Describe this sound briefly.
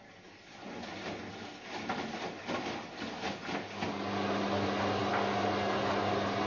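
AKAI front-loading washing machine: the drum turning with water and laundry sloshing and knocking, starting quiet and growing louder.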